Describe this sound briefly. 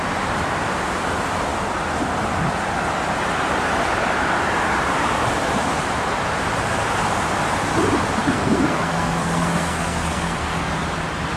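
Freight train of coal hopper cars rolling past with a steady rumble, mixed with city traffic noise.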